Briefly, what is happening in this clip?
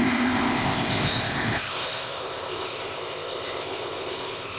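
Table saw ripping a wooden strip: a steady, loud rasping noise of the blade cutting through wood.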